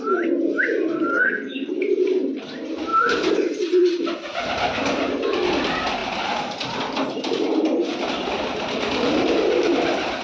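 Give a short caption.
A loft full of domestic pigeons cooing continuously.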